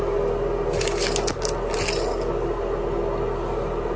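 A few short clicks and scrapes of plastic parts being handled as a toilet fill valve is seated in the tank, bunched between about one and two seconds in, over a steady hum.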